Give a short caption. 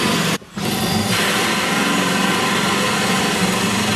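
Power drill running a hole saw through the wooden cabinet wall.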